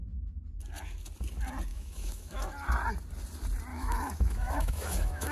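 Several drawn-out growling vocal calls, a person voicing a feral monster, starting about half a second in and coming one after another over a steady deep rumble.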